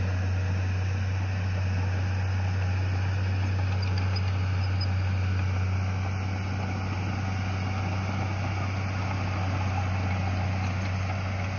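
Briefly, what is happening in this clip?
Crawler bulldozer's diesel engine running as the blade pushes soil, a steady low drone.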